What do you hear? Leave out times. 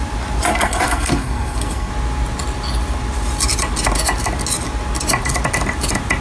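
Light, irregular metallic ticks and scrapes of a thin steel tool working in a small grub-screw hole beside the bronze nut of a lathe tailstock barrel held in a vise.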